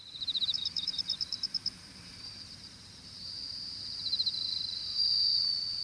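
Insects chirping faintly in high, thin pulsed trills, about seven pulses a second, with a second burst of trilling later and a steadier high trill near the end.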